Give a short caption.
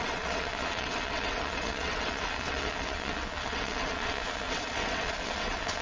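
MAPP gas hand torch burning with a steady rushing hiss, its flame heating the spine of a forged steel knife blade for a differential temper.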